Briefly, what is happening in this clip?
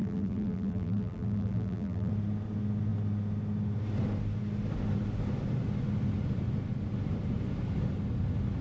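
The Lake Renegade amphibian's pylon-mounted pusher piston engine and propeller drone steadily in flight.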